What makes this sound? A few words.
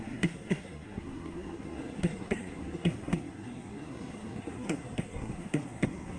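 train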